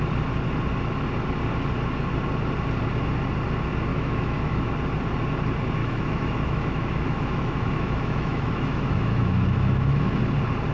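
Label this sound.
SUV engine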